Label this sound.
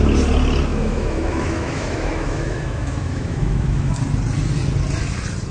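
grill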